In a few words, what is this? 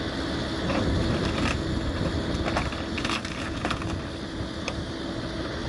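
excavator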